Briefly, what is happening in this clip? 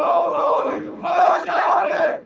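A team of young men chanting together in a victory huddle.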